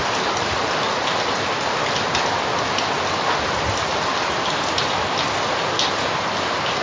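Steady rain falling, with single drops tapping close by now and then, the clearest about six seconds in.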